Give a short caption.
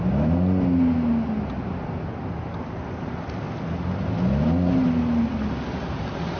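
2017 Volvo V90 Cross Country T6's turbocharged and supercharged 2.0-litre four-cylinder engine idling at the exhaust.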